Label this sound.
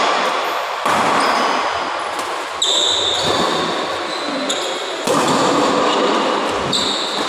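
badminton racket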